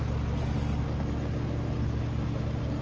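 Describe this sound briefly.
Heat pump outdoor units, a 1990 Carrier TECH 2000 and a 2019 Bryant Legacy Line, running through a defrost cycle: a steady compressor hum with low steady tones.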